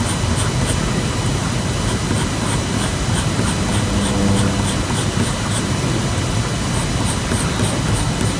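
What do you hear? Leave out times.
Coloured pencil scratching faintly on drawing paper in runs of quick, short shading strokes, with brief pauses between runs.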